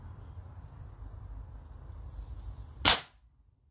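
One sharp crack about three seconds in: a shot from a full-power air rifle, with a standard .22 lead pellet striking a thin metal plate. The pellet dents the plate without going through.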